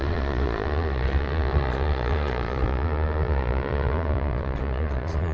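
Airplane engine noise, a broad rushing sound that slowly fades as the aircraft moves away, over a steady low rumble.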